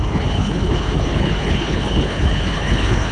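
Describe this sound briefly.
Passenger train pulling out of the station: a steady rumble with a thin, high, steady whine over it.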